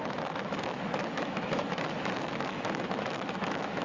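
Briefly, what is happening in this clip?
A massed barrage of firework rockets bursting overhead: a dense, unbroken crackle of countless sharp bangs with no pause, a few louder ones standing out.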